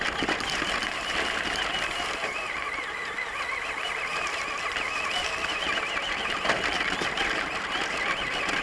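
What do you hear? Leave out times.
Traxxas Stampede RC truck driving over dirt and grass, heard from the camera mounted on it: a wavering motor and gear whine over a steady rattle of the chassis.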